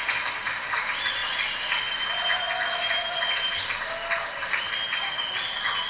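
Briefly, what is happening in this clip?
Audience applause from a recording played back through loudspeakers, a dense crackle of clapping with a few faint held high tones over it.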